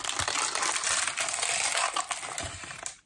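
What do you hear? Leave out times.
Crinkling of an already-opened Pocky wrapper as she reaches in and pulls out a stick.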